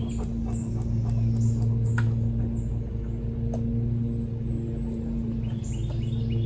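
Small birds chirping in quick runs near the start and again near the end, over a steady low hum, with a couple of sharp clicks in between.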